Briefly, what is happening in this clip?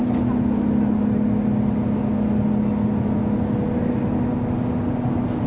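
Tea-processing machinery running in the factory hall: a loud, steady mechanical drone with a constant low hum.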